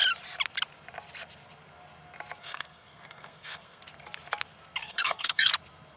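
Cordless drill driving screws into sheet-aluminium panels in short bursts, with clicks and metal clatter between them.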